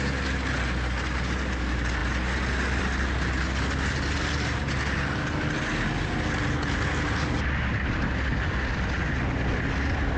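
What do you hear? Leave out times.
A motor vehicle on the move: the engine runs under a steady, loud rumble of travel noise.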